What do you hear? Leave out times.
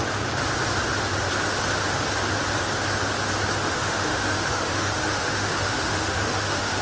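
Heavy monsoon downpour: a steady, dense hiss of rain.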